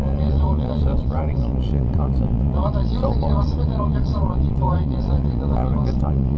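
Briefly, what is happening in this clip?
Cabin noise of a Shinkansen bullet train running at speed: a steady low rumble, with indistinct voices talking throughout.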